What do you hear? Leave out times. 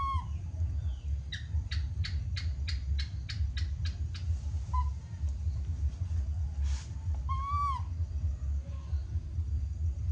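Baby macaque giving short, arched, whistle-like coo calls.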